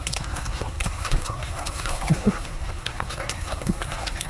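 A person chewing a mouthful of food with the mouth closed: wet smacking and clicking mouth sounds, with a few short low vocal sounds about halfway through.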